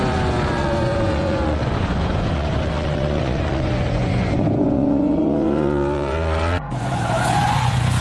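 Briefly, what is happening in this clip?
Onboard sound of a Ducati Desmosedici MotoGP V4 engine at racing speed, its pitch climbing in steps through upshifts.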